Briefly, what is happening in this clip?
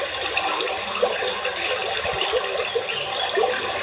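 Shallow stream water trickling and flowing over rocks, a steady running-water sound with a few small knocks.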